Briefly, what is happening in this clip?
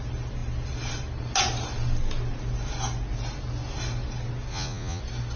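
Metal spoon clinking and scraping against a frying pan while stirring toasted vermicelli.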